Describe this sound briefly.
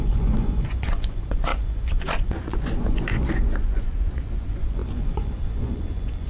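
Close-miked eating: soft chewing of soy sauce marinated raw crab and rice.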